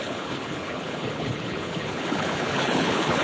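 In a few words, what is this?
rushing noise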